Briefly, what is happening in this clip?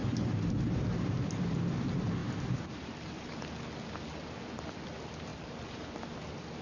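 Steady rain falling.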